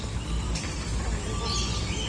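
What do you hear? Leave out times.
Outdoor background of a steady low rumble.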